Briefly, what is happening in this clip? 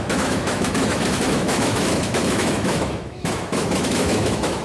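A long string of firecrackers going off in a rapid, continuous run of bangs.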